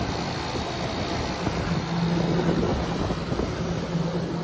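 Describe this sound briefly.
Wind buffeting the microphone outdoors, a loud rough rushing that starts abruptly.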